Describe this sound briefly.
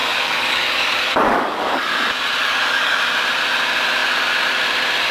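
Steady drone of a single-engine light aircraft's engine and propeller in cruise, heard inside the cockpit.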